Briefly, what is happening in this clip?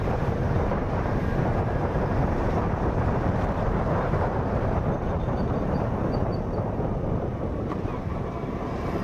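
Motorbike engine running while riding along a street, with wind noise over the microphone.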